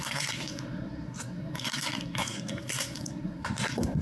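Scissors snipping through a plastic Oreo biscuit wrapper while the wrapper crinkles, in three short runs of sharp snips and crackles.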